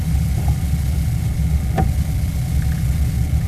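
A steady low engine-like rumble with a faint high steady whine above it, and one sharp click a little past the middle.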